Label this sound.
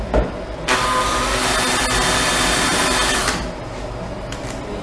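drill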